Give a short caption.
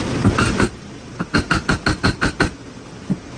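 Blows of a big hammer on a wooden block held against the crumpled sheet-steel rear quarter panel of a Nissan 240SX (S14), knocking out the dent.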